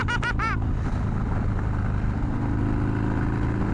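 Harley-Davidson Dyna's 106-cubic-inch S&S big-bore air-cooled V-twin running steadily at cruising speed through a Bassani exhaust, with road and wind noise.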